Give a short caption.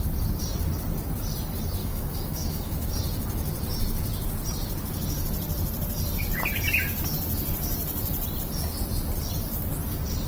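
Park ambience.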